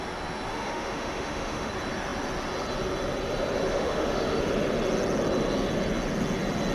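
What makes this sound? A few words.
jet engine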